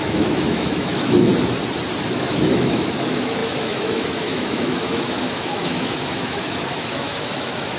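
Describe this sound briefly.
Heavy downpour in a thunderstorm: steady rain.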